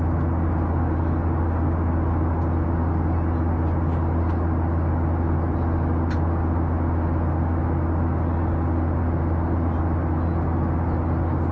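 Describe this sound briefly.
Boeing 737 cabin noise in flight: the engines and the rushing airflow make a steady loud drone with a strong low hum and a couple of steady higher tones, unchanging throughout.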